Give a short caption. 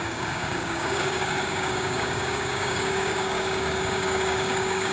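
The diesel engine of a JCB 3DX backhoe loader running under load while the backhoe digs soil, its pitch climbing in steps as it revs to work the hydraulics. After an abrupt change it settles into a deep steady drone, broken by several sharp metallic clanks from the bucket and arm.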